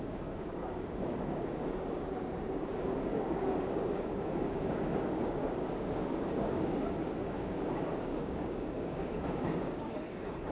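New York City subway train running through the station, its wheels rumbling and clattering on the rails, growing louder toward the middle and easing off near the end.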